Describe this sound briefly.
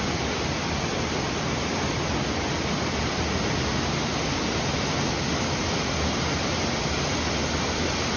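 Waterfall pouring heavily over rock into a churning plunge pool: a steady, even rush of falling water.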